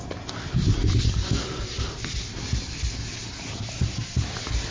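Handheld eraser wiping a whiteboard in quick back-and-forth strokes: a continuous scratchy rubbing with light knocks of the eraser against the board.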